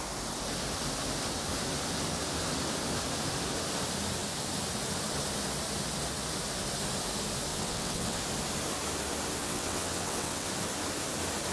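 Waterfall and mountain stream rushing over rocks: a steady, loud roar of falling water that swells slightly about half a second in and then holds level.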